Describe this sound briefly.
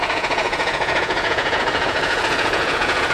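Streamlined NSW C38 class 4-6-2 steam locomotive 3801 working hard at the head of a passenger train, its rapid exhaust beats growing steadily louder as it approaches and passes close by.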